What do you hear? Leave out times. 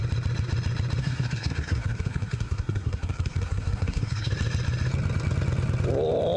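Harley-Davidson Shovelhead V-twin engine running steadily as the motorcycle is ridden, heard from the rider's seat as a continuous low, fast beat.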